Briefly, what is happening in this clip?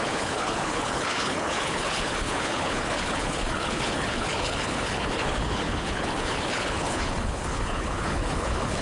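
Container freight train rolling past at steady speed, wheels running on the rails.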